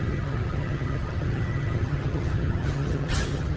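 Steady low rumble of street traffic, with three short hisses of air about two to three seconds in, the last the loudest.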